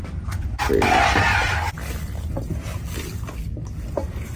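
A brief rush of noise about a second in, then faint wet squelching of hands kneading raw ground meat in a stainless steel bowl.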